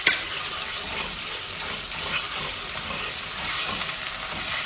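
Stir-fry sauce sizzling in a hot wok over medium-high heat, heating up toward a simmer, while a wooden spoon stirs it; a steady hiss, with one sharp knock of the spoon on the pan just after the start.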